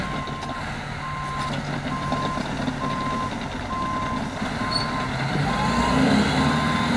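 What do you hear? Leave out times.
Hitachi EH1100 rigid dump truck's diesel engine running under load as it manoeuvres on the fill.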